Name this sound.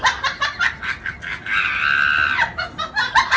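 laughter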